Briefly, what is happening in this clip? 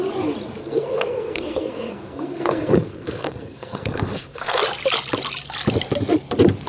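Anchor being hauled up by hand into a kayak: irregular knocks, rattles and rubbing against the hull.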